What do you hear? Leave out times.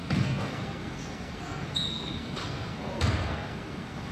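A basketball bouncing on a hardwood gym floor, about three thumps at uneven intervals, echoing in a large hall, with a few brief high squeaks on the court.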